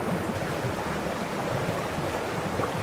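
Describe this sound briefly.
Mountain stream running over a small cascade between boulders: a steady, even rush of flowing water.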